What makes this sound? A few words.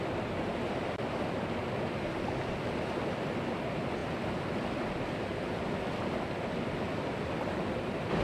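river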